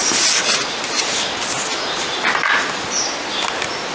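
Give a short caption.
Light handling noises of 3D-printed plastic parts and a threaded steel bolt being fitted into the stand's arm: soft rubbing with a few short clicks and taps.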